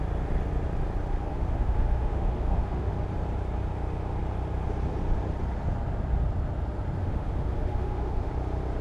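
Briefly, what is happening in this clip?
Royal Enfield Scram 411's single-cylinder engine running steadily as the motorcycle rides along, mixed with wind noise on the action camera's microphone.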